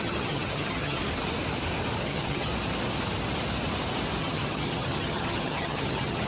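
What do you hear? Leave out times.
Steady rush of falling water from the Tad Sae waterfall's tiered cascades.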